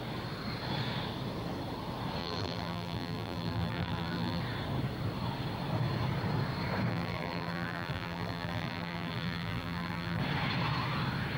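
Saab JAS-39 Gripen's single Volvo RM12 turbofan running at low power as the jet taxis: a steady rush with a thin high whine.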